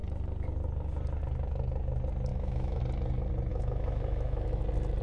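Helicopter flying close by: a steady low rotor thrum with a fast, even pulse, slowly growing louder.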